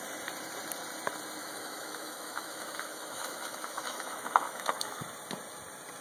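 Volkswagen New Beetle convertible rolling slowly over gravel: a faint, steady engine hum, with small clicks and pops of gravel under the tyres, the sharpest a little under four and a half seconds in.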